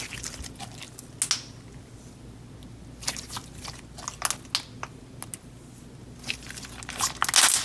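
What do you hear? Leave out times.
Clear slime with star glitter worked by hand, squished, folded and stretched, giving scattered sharp clicks and bubble pops.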